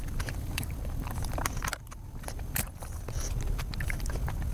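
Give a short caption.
Close-miked ASMR eating of fresh fruit (watermelon, dragon fruit, grapes): bites and chewing heard as a dense run of quick crunches and clicks.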